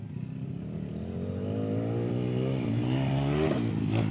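Dirt bike engine accelerating, its pitch climbing steadily, then dipping briefly near the end and climbing again. A short sharp click sounds just after the dip.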